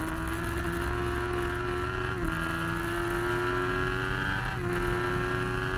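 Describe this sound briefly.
Sport motorcycle engine at high revs heard from an onboard camera, with constant wind rush.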